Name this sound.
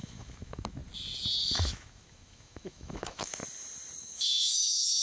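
cicada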